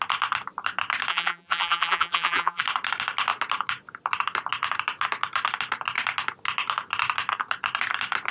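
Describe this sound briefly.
Fast, continuous typing on a Prophet custom 60% mechanical keyboard with ThicThock Konpeitou linear switches, lubed with Krytox 205g0 and filmed, on a nylon plate. A dense stream of keystroke clacks, broken by a few brief pauses.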